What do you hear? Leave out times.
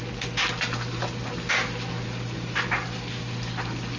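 Gumbo base of peppers, onions and tomato cooking in an enameled Dutch oven, with scattered sharp pops and clicks over a steady low hum.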